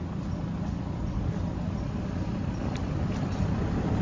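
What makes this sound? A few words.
engine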